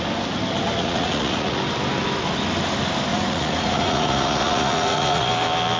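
Road traffic with small motorcycle engines passing; an engine hum grows louder in the second half as a motorcycle comes close.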